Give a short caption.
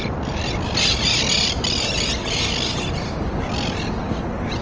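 Monk parakeets squawking.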